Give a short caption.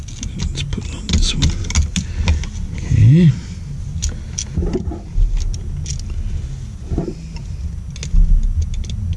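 Close-up handling of a duplex outlet, its copper wires and a hand tool: scattered small clicks and light metallic jingling, irregular throughout, over a low rumble of handling noise as the looped wire is fitted to the outlet's terminal screw.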